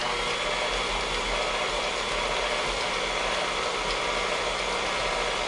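Tilt-head stand mixer running at a steady speed, its motor giving an even hum as the beater mixes mashed bananas into cake batter.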